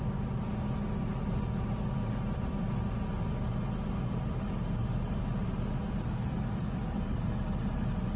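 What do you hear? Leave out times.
John Deere 6600 combine running steadily with its unloading auger engaged, emptying soybeans from the grain tank, heard inside the cab.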